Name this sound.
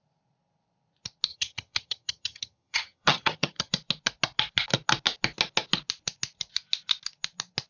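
building bricks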